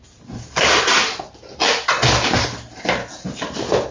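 Cardboard packaging rustling and scraping as inner inserts are worked out of a camera box, in a series of irregular quick scuffs and knocks that begin about a second in.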